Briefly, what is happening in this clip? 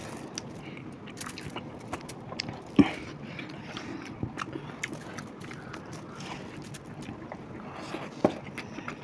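Close-up eating sounds of people eating chicken and egg biryani by hand: chewing and mouth sounds.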